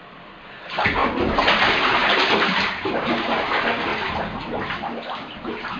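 Water splashing and sloshing in a full bathtub as a person kicks and thrashes in it. The splashing starts about half a second in, is loudest soon after, and eases off toward the end.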